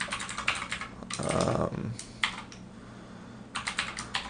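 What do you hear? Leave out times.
Typing on a computer keyboard: quick runs of keystrokes.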